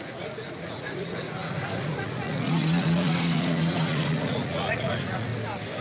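Mercedes-Benz 300 SL's straight-six engine running steadily at low revs as the car creeps forward at walking pace, louder around the middle as it passes close by, with crowd chatter underneath.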